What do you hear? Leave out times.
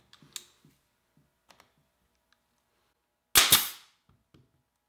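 Rag rubbing over the corners of a wooden picture frame.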